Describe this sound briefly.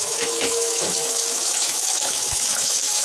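Flour-dredged tilapia fillet deep-frying in hot oil in a pan: a steady sizzle with scattered crackles and pops, getting gradually louder.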